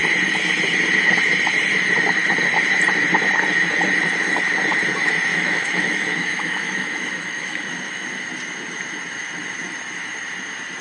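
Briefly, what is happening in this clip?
Tuttnauer 2340E tabletop autoclave venting steam after a manual stop.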